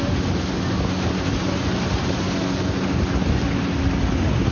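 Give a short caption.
Outboard motor of an aluminium coaching launch running under way, its pitch stepping up and down a few times as the throttle changes, over wind and water noise.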